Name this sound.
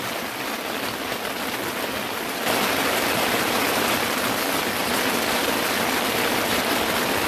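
rain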